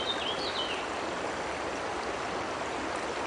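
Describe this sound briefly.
Steady rush of a cascading waterfall.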